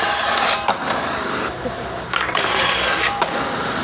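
Skateboard truck grinding along a steel flat bar in a feeble grind, a scraping hiss with a faint squeal, heard twice. Sharp clacks mark the board locking onto the bar and landing off it.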